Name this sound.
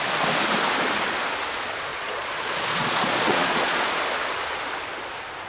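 ocean surf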